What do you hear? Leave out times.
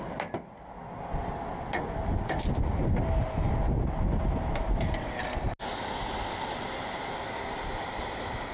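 Wind buffeting the microphone, a low rumble that rises and falls, with scattered clicks and knocks from handling an aluminium window frame and tools.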